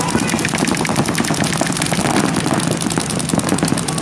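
Paintball markers firing rapid, unbroken strings of shots, a fast popping with no pauses.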